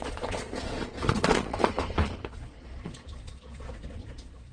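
Paper packaging of a box of hush puppy mix crinkling and tearing as it is opened, a run of crisp rustles and clicks, followed by quieter rustling and a soft patter as the dry mix is poured into a bowl.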